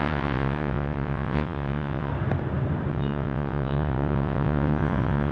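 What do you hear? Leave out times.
Street traffic noise with a steady low rumble, heard while moving along a road.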